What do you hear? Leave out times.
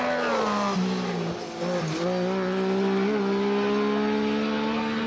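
Racing engine of a small open-wheel buggy-style race car revving hard and accelerating away.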